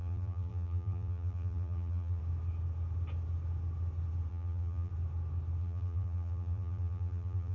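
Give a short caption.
A tugboat's diesel engines run steadily under way, heard inside the wheelhouse as a deep, even drone with a fainter steady higher hum above it.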